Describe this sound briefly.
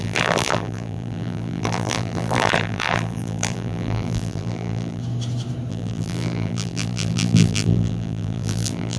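Copic marker nib rubbing quickly over drawing paper in short scratchy strokes, coming in quick runs.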